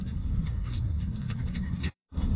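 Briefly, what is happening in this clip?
Light metallic clicks and clinks of a wrench and brake hose fittings being worked by hand, over a steady low rumble.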